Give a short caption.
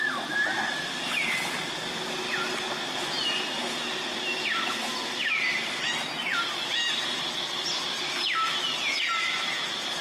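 Outdoor natural ambience: a steady high-pitched drone runs throughout.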